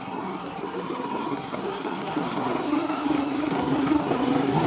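Yamaha G22 golf cart's single-cylinder gas engine running under way, governor bypassed, its engine note and loudness climbing gradually as the cart gathers speed.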